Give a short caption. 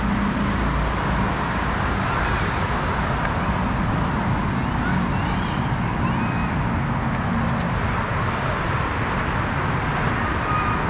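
Steady rumble of freeway traffic, a continuous deep noise with no distinct events.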